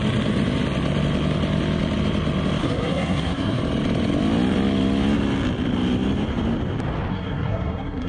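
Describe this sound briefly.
Dirt bike engine running close by, revving up and easing off again and again so its pitch rises and falls.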